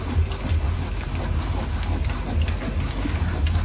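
A wooden spatula stirring a thick liquid in an aluminium pot, with soft scrapes and a few faint clicks over a steady low rumble.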